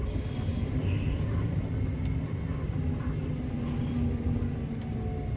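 Komatsu HD785-7 haul truck's V12 diesel engine and drivetrain running under way, a steady low drone heard inside the cab, with faint tones slowly shifting in pitch.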